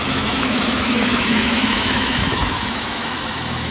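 A motor vehicle driving past, its engine hum and tyre noise swelling about a second in and fading towards the end.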